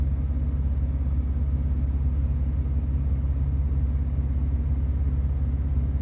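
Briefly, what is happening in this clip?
An engine running steadily, a low even hum that holds one pitch with no revving.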